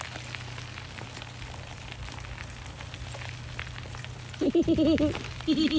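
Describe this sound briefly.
Bicycle tyres and footsteps crunching along a gritty gravel path, a steady crackle full of small clicks.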